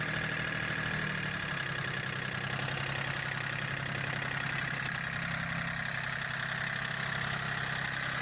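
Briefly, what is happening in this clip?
The three-cylinder 1.4-litre Yanmar diesel of a John Deere 770 compact tractor idling steadily.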